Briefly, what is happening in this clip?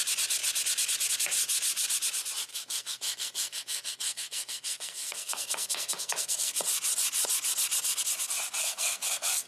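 Hand sanding with 220-grit sandpaper on the finished wood of a small clock case.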